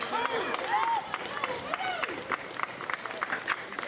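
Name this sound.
baseball bat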